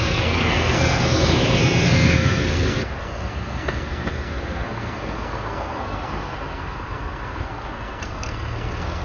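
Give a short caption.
Farm tractors and cars driving past one after another, diesel tractor engines running under a steady traffic rumble.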